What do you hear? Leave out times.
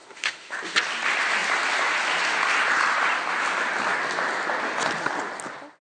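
Audience applauding.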